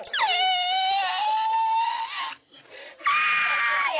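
Two long, high-pitched vocal screams: the first swoops down in pitch and is held for about two seconds, then after a short break a second one starts about three seconds in and is held steady.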